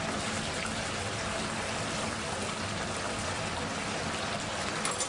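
Battered chicken pieces deep-frying in a large vat of hot oil: a steady, dense sizzle of bubbling oil, with a low hum underneath.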